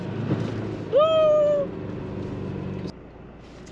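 Toyota Hilux pickup running as it splashes through a muddy puddle, with a short high exclamation from someone in the cab about a second in. The engine sound drops away sharply about three seconds in.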